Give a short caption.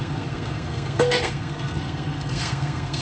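Fried chicken pieces tipped into thick sauce in a kadai and stirred with a metal spatula, the sauce sizzling.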